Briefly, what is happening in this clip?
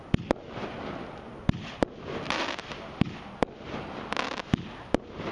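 Skycrafter Theatre of Dreams firework barrage firing.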